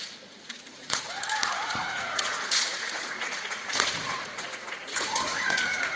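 Bamboo shinai clacking and striking against each other in a kendo bout, with the fencers' high-pitched kiai shouts starting about a second in and a long, slowly falling shout near the end.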